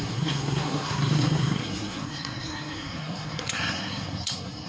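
A motor vehicle's engine hums nearby, loudest a little over a second in and then fading. A few light metallic clicks come from a ring wrench on a rocker-arm adjuster lock nut.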